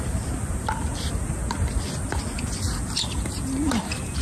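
Pickleball rally: the hollow plastic ball struck by paddles and bouncing on the hard court, giving sharp pops a second or so apart, four of them loud.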